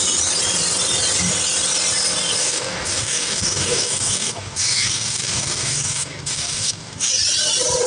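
Compressed-air paint spray gun hissing as it sprays paint onto a tractor wheel rim, cutting out briefly four times as the trigger is let go.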